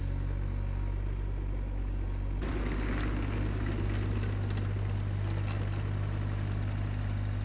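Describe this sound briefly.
John Deere 35G mini excavator's diesel engine running steadily under load as the machine tracks and works its arm.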